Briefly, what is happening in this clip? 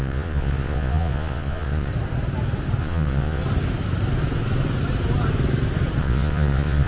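City street traffic: a steady low rumble of passing cars and motorcycles.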